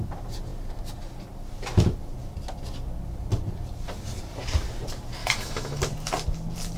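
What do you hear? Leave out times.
Cardboard trading card hobby box handled on a table: scattered knocks and clicks with light rustling between them.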